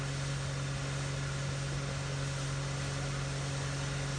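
Motorboat engine running steadily at speed while towing, a constant drone over the rush of water and wind.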